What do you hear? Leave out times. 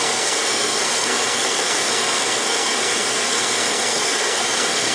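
Dumore toolpost grinder running steadily, its wheel grinding the taper of a hardened lathe center turning in the lathe: a steady high-speed whine over a grinding hiss.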